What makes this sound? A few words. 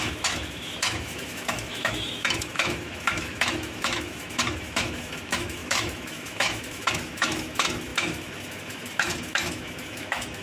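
hammer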